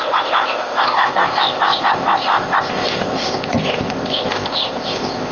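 An animal calling in a quick, even run of short notes, about four or five a second, for the first three seconds. After that there is only faint outdoor background with a few light clicks.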